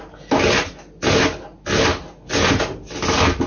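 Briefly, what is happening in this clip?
Large kitchen knife chopping an onion on a plastic cutting board.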